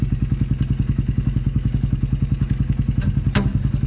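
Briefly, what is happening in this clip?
Suzuki Raider R150 carb's engine idling steadily in first gear, turning the rear wheel and drive chain.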